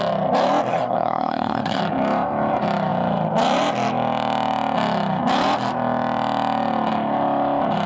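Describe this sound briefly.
Ford Mustang's engine revved hard over and over.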